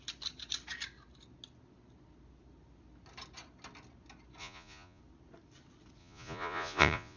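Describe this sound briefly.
Oyster knife scraping, prying and clicking against brittle Virginia Eastern Shore oyster shells, shell cracking as the knife twists it open. Bursts of rapid clicks and scrapes come and go, with a few sharper knocks.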